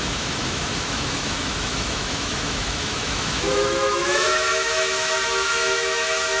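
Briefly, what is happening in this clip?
Steam locomotive's chime whistle, several pitches sounding together as a chord, heard from a passenger car behind the engine: one very long blast.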